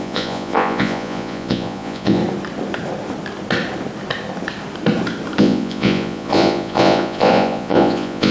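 Irregular light taps and clicks, one or two a second and coming faster in the second half, as a small hand-held dough roller is worked back and forth over thin dough on a stoneware baking stone.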